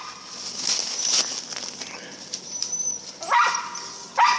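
Squirrel dogs barking: a bark right at the start, fainter ones about a second in, and two loud, sudden barks about a second apart near the end.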